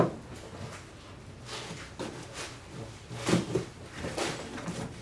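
Cardboard shipping box being slit open with a box cutter and its flaps pulled back: a sharp knock just after the start, then several short rasping swishes of tape and cardboard.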